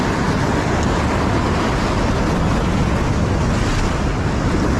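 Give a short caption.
Heavy surf surging and foaming against a rock ledge: a continuous loud rush of breaking water, with wind buffeting the microphone.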